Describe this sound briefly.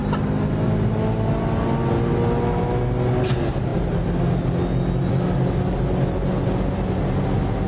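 Mitsubishi Lancer Evolution IX's turbocharged 2.0-litre four-cylinder at full throttle, heard from inside the cabin.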